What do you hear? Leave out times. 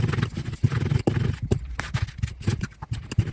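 Wooden rolling pin rolling back and forth over soft dough on a silicone mat: a low rumble broken by small knocks and taps, with pauses while the dough is lifted and turned by hand.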